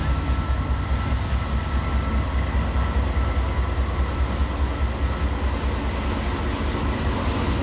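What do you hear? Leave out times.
A consist of several GE diesel-electric freight locomotives passing slowly at close range. Their engines make a deep, steady rumble, and the wheels roll over the rails with some clicking.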